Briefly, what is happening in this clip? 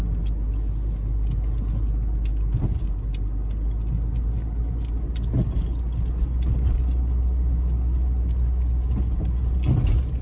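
Steady low rumble of a car driving, engine and tyres on the road heard from inside the cabin, with scattered small knocks.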